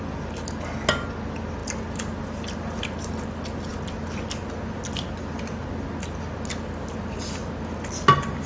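Utensils clinking sharply against a dish twice, once about a second in and again near the end, over faint eating sounds and a steady low hum.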